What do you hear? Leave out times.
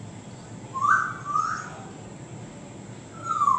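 African grey parrot whistling and calling: a run of short whistled glides, some rising and some falling.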